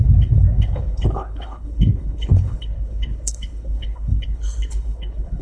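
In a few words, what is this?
turn signal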